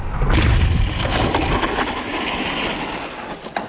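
Mountain bike rolling fast over a rough, stony dirt trail: tyres crunching on gravel, the bike rattling, and wind rumbling on the handlebar camera's microphone. It gets louder about half a second in and eases off over the last couple of seconds as the bike slows.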